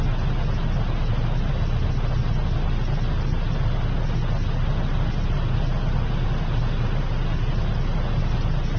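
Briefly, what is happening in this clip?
Steady low hum with an even hiss over it, the background noise of an empty room.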